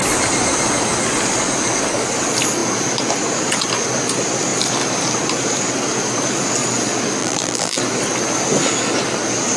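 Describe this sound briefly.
Steady hiss of running water under a constant high insect trill, with a few light, sharp clicks of chopsticks against a metal pan scattered through.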